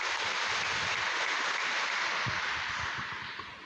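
Audience applauding, steady at first and dying away near the end.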